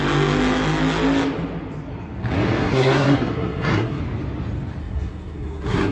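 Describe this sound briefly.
Monster truck's supercharged V8 engine revving hard in repeated surges, the pitch climbing and falling several times.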